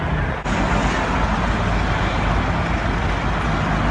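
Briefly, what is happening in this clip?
Idling vehicle engine hum under steady street traffic noise.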